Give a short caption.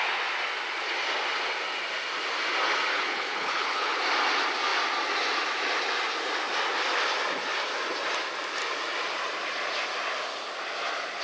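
Air New Zealand Boeing 787-9 on final approach with gear down, its two Rolls-Royce Trent 1000 turbofans running at approach thrust as it passes close overhead.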